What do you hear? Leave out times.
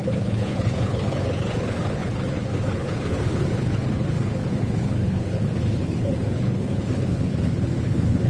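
Motor scooter and car engines in slow, stop-and-go street traffic: a steady low rumble of engines idling and creeping along.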